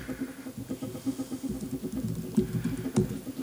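Laptop keyboard keys tapping faintly as a command is typed, over a low steady hum, with one sharper, louder knock a little over two and a half seconds in.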